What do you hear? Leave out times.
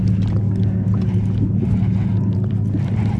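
Baitcasting reel being cranked while fighting a fish, with irregular clicks and knocks over a steady low hum.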